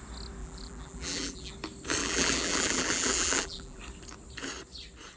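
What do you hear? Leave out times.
Instant ramen noodles being slurped.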